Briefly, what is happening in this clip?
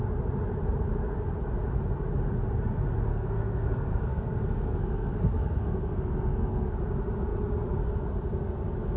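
Steady engine and road noise heard inside a car's cabin at a highway cruise, about 60 mph at about 2,000 rpm, with a low drone that holds even throughout and no gear changes.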